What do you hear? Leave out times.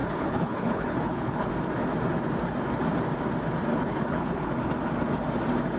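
Steady road and engine noise of a car driving on a highway, an unbroken rumble with a faint hum.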